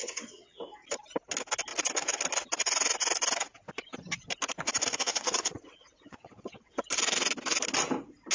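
Socket ratchet wrench clicking in several bursts of rapid clicks, each a second or two long with short pauses between, as the nuts on a front shock absorber's upper support mount are unscrewed.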